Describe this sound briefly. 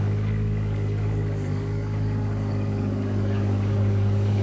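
Bobcat 463 skid-steer loader's engine running steadily with a low hum as the machine drives across the yard.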